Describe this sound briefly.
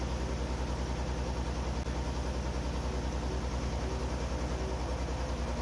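A heavy diesel engine idling steadily, with most of its sound in a low, even rumble.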